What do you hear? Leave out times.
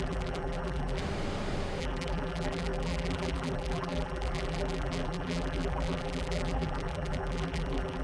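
Steady cockpit noise of an Airbus A320 taxiing with its engines at idle: a constant roar with a low rumble and a steady hum underneath.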